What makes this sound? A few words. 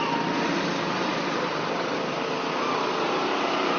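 engine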